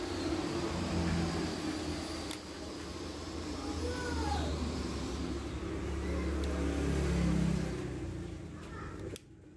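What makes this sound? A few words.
engine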